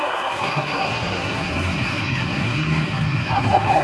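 Large stadium crowd cheering together in answer to a call from the stage, a dense, steady wall of many voices that swells in about half a second in.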